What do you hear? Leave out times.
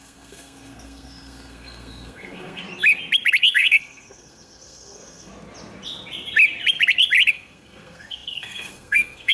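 Red-whiskered bulbul singing.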